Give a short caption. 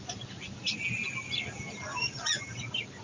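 Small birds chirping in many quick, sharp high notes, some sliding in pitch.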